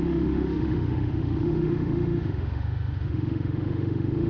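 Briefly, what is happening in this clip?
All-terrain vehicle engines running steadily at trail-cruising speed.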